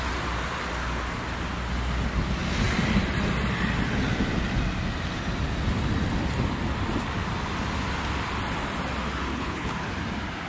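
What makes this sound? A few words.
traffic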